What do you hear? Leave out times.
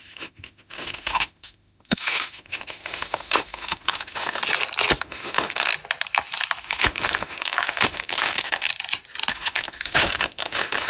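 Sheets of paper rustling, crinkling and tearing as handmade paper blind-bag envelopes are opened and unfolded by hand, in irregular bursts with a few short pauses.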